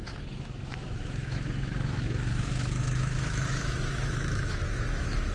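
A low, steady engine hum, likely a vehicle off camera, growing louder about one and a half seconds in.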